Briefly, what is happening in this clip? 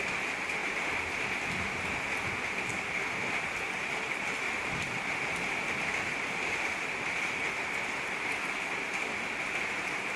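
Steady rain splashing into a puddle: an even hiss with many small drop ticks.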